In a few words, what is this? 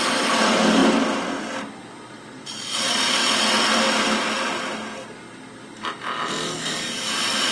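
wood lathe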